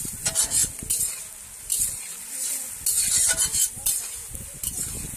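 Sliced onions sizzling in hot oil in a wok, stirred with a spatula that scrapes and clicks against the pan. The sizzle swells and fades with each stir, and there are sharp clinks about a second in and again around four seconds.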